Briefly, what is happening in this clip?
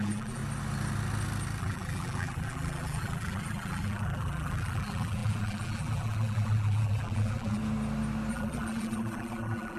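John Deere 915B zero-turn mower with a 25 hp Kohler engine, running steadily under mowing load with its blades cutting. Its even engine note swells and fades as the mower works along the grass and turns.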